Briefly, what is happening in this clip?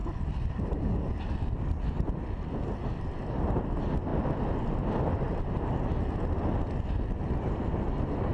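Wind buffeting the microphone of a chest-mounted GoPro Hero 3 on a moving bicycle: a steady, heavy low rush.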